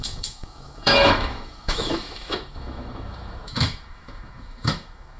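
A few quick clicks, then a cast iron pan set down on the gas range's grate with a ringing clang and a short rattle. Two single sharp clicks follow about a second apart.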